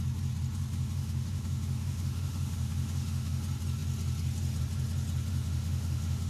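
V8 engine idling through long-tube headers and a TIG-welded stainless dual exhaust with Hooker VR304 mufflers: a loud, steady, low pulsing exhaust note.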